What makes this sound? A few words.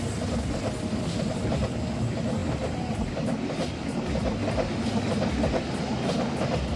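train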